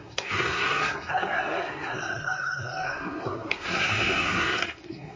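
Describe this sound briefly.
Toy remote-control dump truck's small electric motor whirring in two short bursts as the bed tips up and comes back down. In between, a bird gives a long call in the background.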